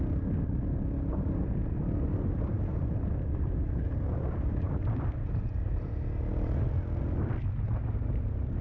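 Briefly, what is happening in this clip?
Single-cylinder trail motorcycle engine running under load over a rough dirt track, its pitch rising and falling with the throttle, with a few knocks from the bike over the rough ground.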